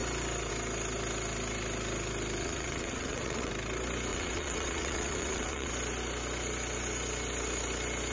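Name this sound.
sawmill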